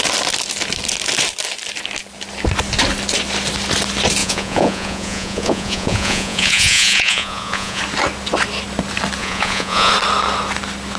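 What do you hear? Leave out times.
Clear plastic file and its cellophane wrapper being handled: crinkling, rustling plastic with scattered sharp clicks and taps.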